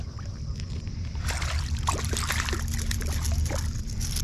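Water splashing and sloshing: a busy run of sharp splashes starts about one and a half seconds in and stops shortly before the end, over a steady low rumble.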